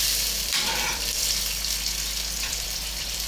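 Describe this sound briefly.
Carrot and tomato marinade bubbling and sizzling steadily in a frying pan.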